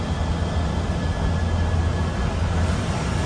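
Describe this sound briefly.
Cabin noise of a diesel SETC AC sleeper bus cruising at highway speed, heard from the front of the bus: a loud, steady low engine and road drone.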